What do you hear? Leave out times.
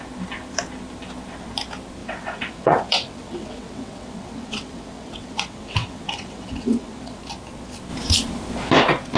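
Small cardstock paper pieces handled and pressed together by hand.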